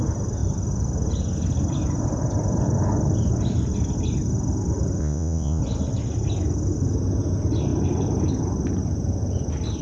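Outdoor ambience: a steady high thin tone over a low background rumble, with a few faint short chirps scattered through.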